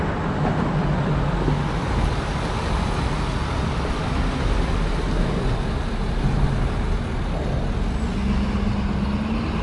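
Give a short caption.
Steady road and wind noise of a car driving along.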